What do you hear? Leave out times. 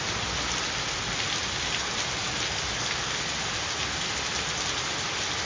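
Torrential rain pouring down onto a street, a steady dense hiss of drops hitting the pavement.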